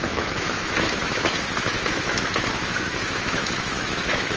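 Steady hiss of water with many small scattered ticks like drips, in a partly flooded tunnel.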